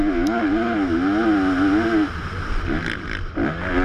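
A 450 motocross bike's engine running at high revs, its pitch wavering quickly up and down, over the rumble of wind on a helmet-mounted camera. A little past two seconds in, the engine note drops away and breaks up, then comes back strongly near the end.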